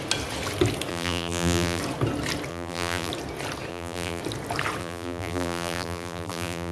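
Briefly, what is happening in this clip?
Hands squeezing and kneading raw chicken pieces coated in chili powder and ginger-garlic paste in a clay pot: soft, irregular wet squelches and small clicks.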